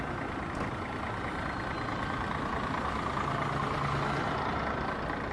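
Mercedes-Benz Conecto city bus engine running at close range over steady street traffic noise, the engine hum loudest about three seconds in as the bus pulls alongside.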